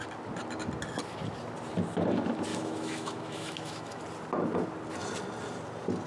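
Cast-iron Model T transmission drums being handled and fitted together: light metal rubbing and clinking, with two sharp metal knocks about two and four and a half seconds in, each ringing briefly, and a smaller knock near the end.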